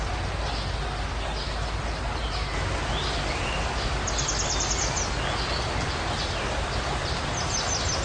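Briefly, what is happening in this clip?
Steady heavy rain falling.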